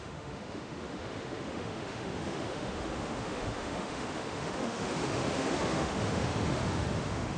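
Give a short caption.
Wind buffeting the microphone over the rush of sea water along the hull of a sailing yacht under way.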